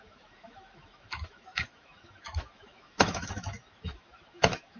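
Scattered keystrokes on a computer keyboard as a number is typed in, with a quick run of keys about three seconds in.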